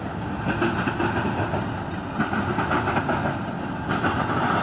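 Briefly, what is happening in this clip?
Double-stack container cars of a CN freight train rolling past.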